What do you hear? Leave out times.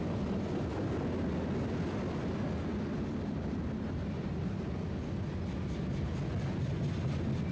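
CSX mixed manifest freight train rolling past at close range: covered hoppers and flatcars give a steady rumble with the clickety-clack of wheels over the rails.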